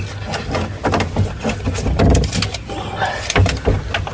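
Scattered light clicks and knocks from a tape measure and marker being handled against a plastic panel, with one heavier thump about two seconds in.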